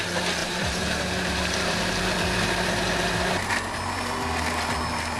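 Countertop blender motor running steadily while blending a mango shake; its pitch steps slightly higher a little over halfway through.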